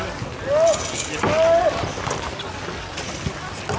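People calling out across open water: two short shouted calls about a second apart, the second longer, over steady outdoor background noise.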